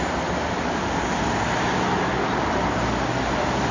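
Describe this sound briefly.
Busy city street traffic: a steady wash of passing cars and engines.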